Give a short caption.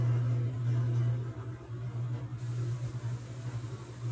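TCL TWF75-P60 front-load inverter washing machine running.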